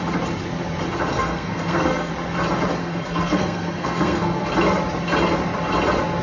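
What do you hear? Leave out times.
Innofood stand mixer running steadily, its motor a low hum, with a faint repeating sound from the flat beater turning through cookie dough as flour is mixed in.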